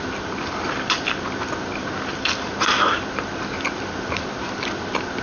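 A person chewing mouthfuls of green tea soba noodles, with scattered small clicks of chopsticks against the ceramic plate; the sharpest click comes about two and a half seconds in.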